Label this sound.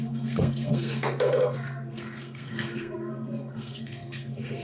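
water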